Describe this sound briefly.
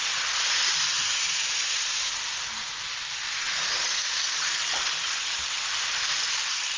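Model train running on its track close by.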